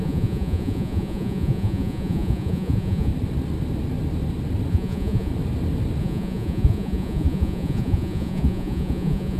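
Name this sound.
cockpit alarm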